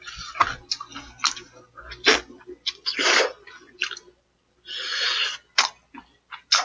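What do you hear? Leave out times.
A person eating fried chicken close to the microphone: chewing and biting, with many short clicks and crackly smacking noises scattered through.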